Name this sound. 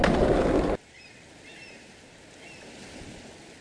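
skateboard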